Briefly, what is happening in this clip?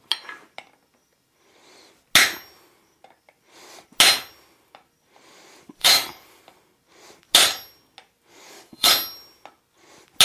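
Hand hammer blows on red-hot steel bar at the anvil. A quick run of strikes opens.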